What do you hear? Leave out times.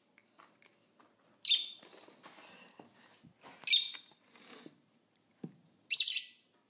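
Pet rat biting into a piece of crisp green bell pepper.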